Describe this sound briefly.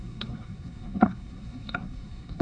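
Small waves slapping against the plastic hull of a Hobie kayak.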